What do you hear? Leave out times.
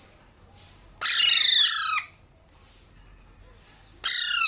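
Alexandrine parakeet chicks giving loud begging calls while being hand-fed from a syringe: about eleven short calls with pauses between them, several coming in quick pairs.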